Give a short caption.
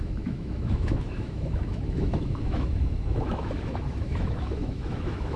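Wind blowing across the microphone over choppy water around a drifting small fishing boat: a steady, noisy rush with no distinct events.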